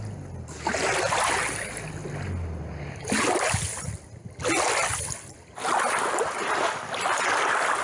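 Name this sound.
water lapping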